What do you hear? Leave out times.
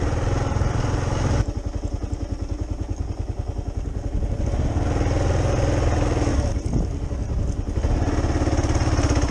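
Kawasaki KLR 650 single-cylinder four-stroke engine running under load on a loose dirt trail, with wind and chassis clatter on the bike-mounted camera. In the last part the sound turns duller and the revs rise and fall repeatedly as the rear wheel spins in loose dirt on a climb that was hard to get up.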